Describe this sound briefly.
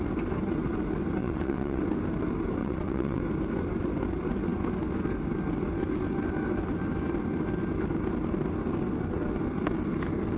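Steady low rumble inside a jet airliner's cabin as it taxis with its engines at idle.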